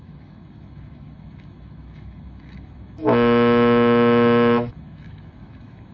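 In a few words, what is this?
truck horn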